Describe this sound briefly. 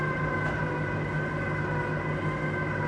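Countertop electric pasta machine running with a steady motor whine and hum while a sheet of pasta dough is fed through its rollers.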